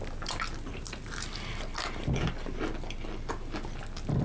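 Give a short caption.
Eating sounds of two people biting and chewing fried chicken legs: irregular wet mouth clicks and smacks as meat is pulled off the bones.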